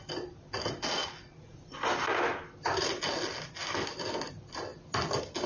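Rim of an upturned drinking glass grinding and tapping on a ceramic plate as it is twisted in salt to coat it. It comes as a series of short gritty scrapes and taps, the longest and loudest about one and a half seconds in.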